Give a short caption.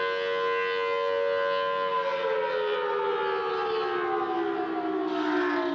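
Federal Signal Thunderbolt 1003 siren sounding a steady alert tone as its horn rotates.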